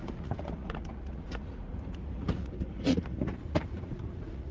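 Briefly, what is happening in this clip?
Inside a car, a low steady engine and cabin rumble with a few sharp clicks and knocks.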